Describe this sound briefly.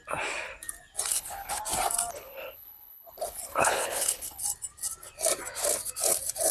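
Scales being scraped off small fish with hand-held curved blades: repeated rasping scrapes in two stretches, with a short pause between them.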